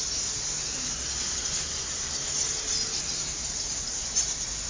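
A large colony of bats squeaking in a cave: a dense, steady high-pitched chorus, with a few sharper squeaks standing out now and then.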